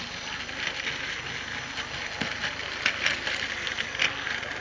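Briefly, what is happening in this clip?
Plarail battery-powered toy train running on plastic track: its small motor and gears whirring with a thin high whine and frequent rattling clicks.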